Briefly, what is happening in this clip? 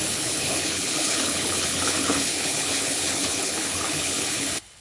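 Bath tap running full into a tub, a steady rush of water churning up bubble-bath foam.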